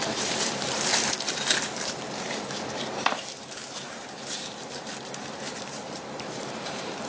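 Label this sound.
plastic handling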